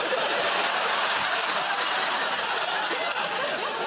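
Studio audience laughing, a dense steady wash of many people's laughter that lasts the whole time.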